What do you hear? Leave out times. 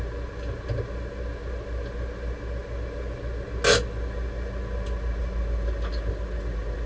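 Deutz-Fahr 5100G tractor engine running, heard from inside the cab, with scattered rattles and clicks.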